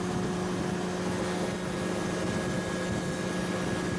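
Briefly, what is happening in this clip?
ASAP Beaver SS ultralight aircraft's engine and propeller running steadily at constant power in flight: an unchanging drone with a steady hiss over it.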